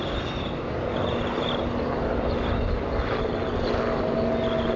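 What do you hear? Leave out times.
HAL Dhruv helicopter flying a display pass, its rotor and turbine running steadily.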